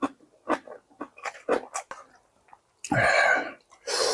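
Close-miked chewing of sujebi, a run of short wet clicks and lip smacks. Then come two loud breathy rushes of air, about a second apart, in the second half.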